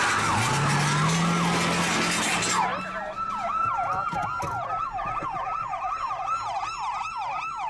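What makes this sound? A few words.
siren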